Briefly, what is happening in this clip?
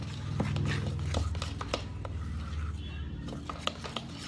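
Utensil clinking against a dish in an irregular run of sharp clicks, as food is stirred or mixed, over a low steady hum.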